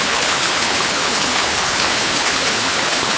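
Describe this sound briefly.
Steady rain sound: an even hiss with scattered sharp drop ticks.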